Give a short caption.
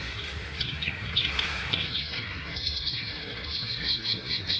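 Small birds chirping.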